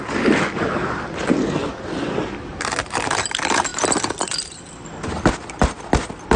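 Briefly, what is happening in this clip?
Freezing-rain ice being crunched and broken by hand: a crackling crunch as ice-coated grass blades are rubbed.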